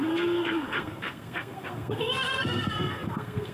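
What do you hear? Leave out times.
Goats bleating faintly, several short wavering calls spread apart.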